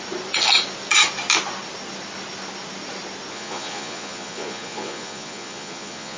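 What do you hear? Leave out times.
Three light, sharp clicks close together, a clay-cutting blade tapping a hard work surface as a thin strip of polymer clay is trimmed, over a faint steady hum.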